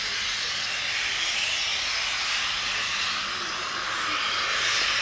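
Steam hissing steadily from LMS Princess Coronation Pacific 46233 Duchess of Sutherland standing in the station, swelling and easing slowly every couple of seconds.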